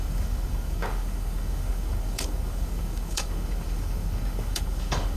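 Slow footsteps: a few sharp, unevenly spaced clicks about a second apart, over a low steady hum of room tone.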